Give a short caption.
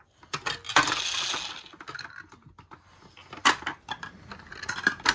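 Plastic toy parts clicking and rattling.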